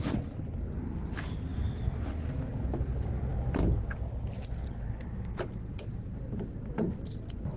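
A car door being shut with a single loud thump about halfway through, followed by keys jangling and a few small clicks.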